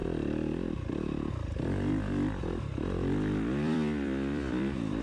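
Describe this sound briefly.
2020 Yamaha YZ250FX's single-cylinder four-stroke engine revving up and down while being ridden, its pitch rising and falling repeatedly as the throttle opens and closes.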